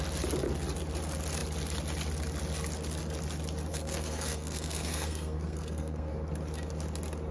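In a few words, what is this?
plastic bag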